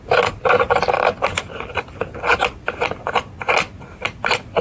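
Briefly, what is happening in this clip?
3D-printed resin track links of a model tank clicking and rattling as a small N20 gear motor drives the track.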